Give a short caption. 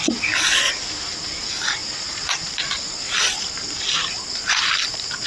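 Night insects chirring in steady high-pitched bands.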